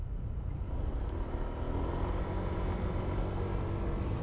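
Honda Click 125 scooter's engine running at a steady pace while riding, a constant low drone under wind rush on the microphone.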